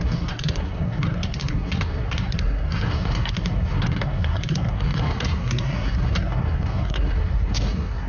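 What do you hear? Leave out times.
Ratchet chain binder being cranked tight on a flatbed load chain: many irregular metallic clicks and chain rattles, over a steady low rumble.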